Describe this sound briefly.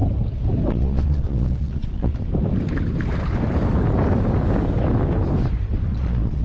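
Wind buffeting the microphone over choppy water, with waves slapping and knocking against the hull of a small aluminium fishing boat.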